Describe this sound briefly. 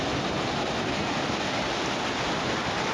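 Breaking surf washing in shallow water, with strong wind buffeting the microphone, a steady rushing noise throughout.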